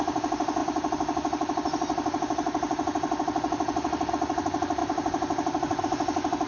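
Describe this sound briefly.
Air compressor running with a steady, fast-pulsing hum, feeding a cup-type spray gun whose compressed air hisses as the wood finish is sprayed.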